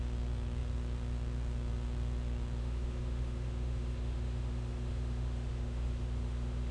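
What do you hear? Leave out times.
Steady low electrical hum with many overtones under a constant hiss, unchanging throughout.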